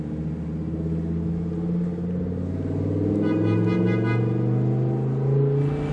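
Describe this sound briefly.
Lamborghini Huracán V10 engines accelerating away through city traffic, the revs climbing again and again through the gears. There are several loud passes.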